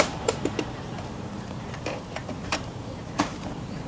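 Scattered light clicks at an uneven pace, about seven in four seconds, over faint room hiss; the sharpest click comes just after the start.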